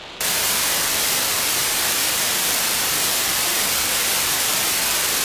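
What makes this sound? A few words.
radio receiver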